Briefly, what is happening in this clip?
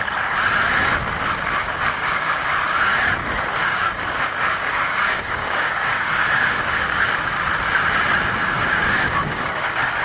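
On-board sound of an XRAY XB4 1:10 electric 4WD buggy driving laps on astroturf: the electric motor and drivetrain whine swells and fades with the throttle over a steady hiss of tyre and rushing-air noise.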